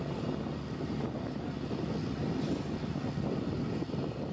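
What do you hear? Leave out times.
Diesel engine of a marine travel lift running steadily while it holds a motor yacht in its slings.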